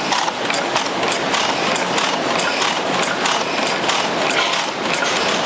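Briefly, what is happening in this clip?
Antique Deutz stationary gas engine running, with a fast, steady clatter of clicks from its moving parts.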